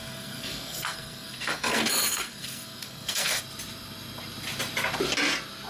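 Kitchen handling sounds: about five separate knocks, rustles and clatters, roughly one a second, as a block of raw beef mince is unpacked and put into a non-stick frying pan.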